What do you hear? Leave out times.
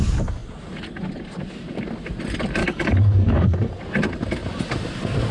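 Land Rover 90 engine idling steadily.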